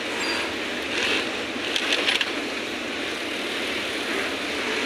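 Steady mechanical running noise of a garment sewing workshop, with a brief clatter of clicks about two seconds in.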